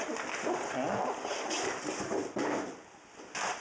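Plastic bag of wet-pack Arag-Alive aragonite sand being handled, crinkling and rustling, with one sharp crackle about two seconds in.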